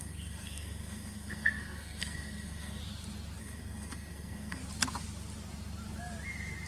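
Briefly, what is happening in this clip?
Outdoor ambience under a steady low hum: about five sharp clicks or snaps scattered through.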